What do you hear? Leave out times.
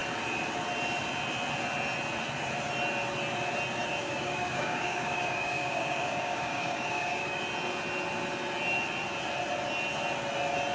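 Stretch film machines running steadily: a constant machine noise with several steady whining tones held throughout.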